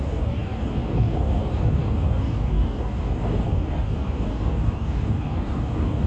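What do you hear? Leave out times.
Steady low outdoor rumble of wind and road traffic.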